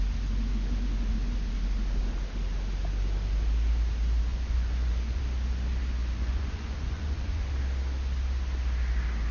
Crowcombe, Taunton, UK - A walk through Somerton Combe to Black Hill
A lovely day in the Quantocks walking from Dead Woman's Ditch to Higher Hare Knap and down through Somerton Combe and back up towards Black Hill. A few ossicle shots of sound as we walked together and mixed into a Quantock Composition using an Olympus LS 14 with onboard mics